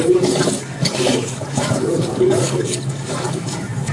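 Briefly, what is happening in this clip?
A hand squeezing and tossing wet pakora batter of sliced potato and gram flour in a steel bowl: faint squelching and rustling.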